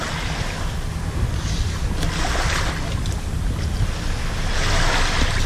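Wind rumbling on the microphone over small waves lapping at the water's edge, the wash swelling twice, a few seconds apart.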